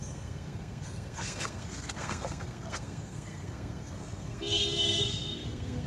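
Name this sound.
toot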